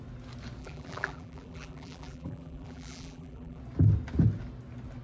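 Two dull thumps about four seconds in as frozen packages of meat are set down and shifted inside a chest freezer, with a little plastic-bag rustling about a second in.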